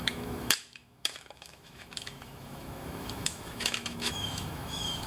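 Sharp clicks and knocks of a hoverboard lithium-ion battery pack being handled and set against concrete with gloved hands, the loudest a little under a second in.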